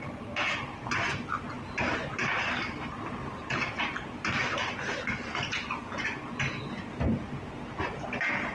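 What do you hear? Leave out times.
Close-up eating sounds: slurping rice noodles in curry broth and chewing, in short irregular bursts with small clicks and smacks of the mouth.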